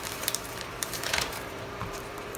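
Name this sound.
plastic bag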